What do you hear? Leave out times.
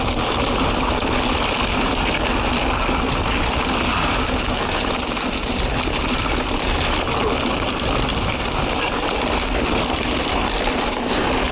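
Mountain bike rolling along a dry gravel dirt trail: steady tyre noise on loose ground with scattered small knocks and rattles, and wind rumble on the helmet camera's microphone.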